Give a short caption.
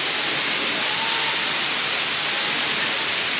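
Heavy rain pouring down onto flooded ground, a steady, dense rush of water with no let-up, with faint voices in the background.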